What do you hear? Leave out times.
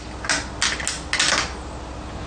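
Silenced BSA Superten Mk2 .22 PCP air rifle being dry-fired without pellets: a series of sharp cracks.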